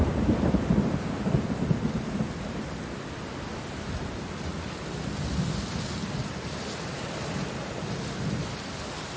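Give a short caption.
Steady rain falling, with thunder rumbling at intervals.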